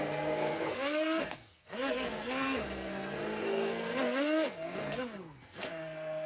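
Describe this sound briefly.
Hand-held immersion blender running in a tall plastic beaker of thick apple-and-camembert cream.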